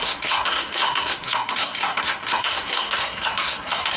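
Hydraulic shop press being worked to push a U-joint cross and press a bearing cap out of a driveshaft yoke: rapid metallic clicking with a heavier clack about twice a second, stopping suddenly at the end.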